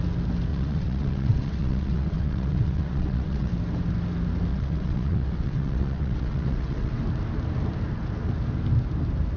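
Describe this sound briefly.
Car driving on wet asphalt, heard from inside the cabin: a steady hiss of tyres on the wet road with a low engine hum.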